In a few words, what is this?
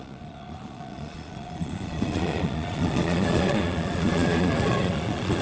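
train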